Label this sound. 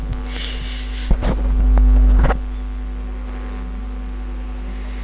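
mains hum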